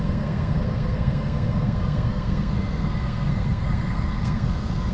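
Motor vehicle engine idling steadily, a low rumble.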